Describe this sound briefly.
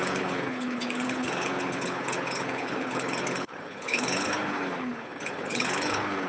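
Briggs & Stratton 625EX single-cylinder push-mower engine running and surging.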